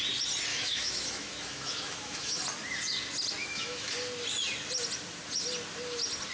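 Birdsong from several birds: short high chirps and whistled notes throughout, with a run of soft low coos from about three and a half to six seconds in.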